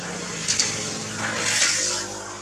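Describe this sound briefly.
A motor vehicle passing by.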